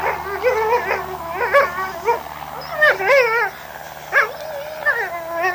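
A dog whining and yipping in a string of short, wavering, up-and-down calls.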